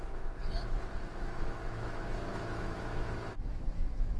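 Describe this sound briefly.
A boat's engine runs steadily as the catamaran motors through open water, with water rushing past the hull and wind on the microphone. The mix changes abruptly several times.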